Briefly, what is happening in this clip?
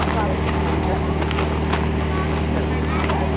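A steady low mechanical hum with people's voices chattering in the background.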